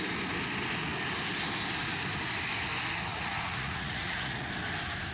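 Boeing P-8 Poseidon's twin CFM56 turbofan engines running loudly and steadily as the jet rolls out along the runway just after touchdown.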